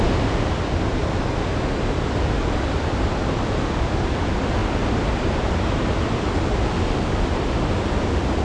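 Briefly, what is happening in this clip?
Waterfall.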